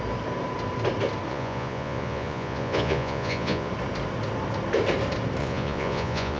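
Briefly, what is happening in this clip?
Tsugaru 21 diesel railcar running on jointed track.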